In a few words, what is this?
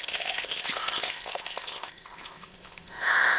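hiss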